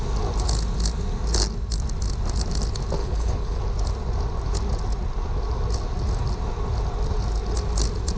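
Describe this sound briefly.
Wind rushing over the microphone of a camera on a racing bicycle at speed: a steady low rumble, with scattered light clicks and ticks.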